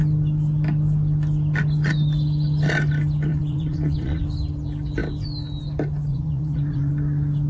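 Scattered light clicks and taps from hands handling a plastic reverse-light housing and its wire connectors. Under them runs a steady low hum, with a few high bird chirps in the background.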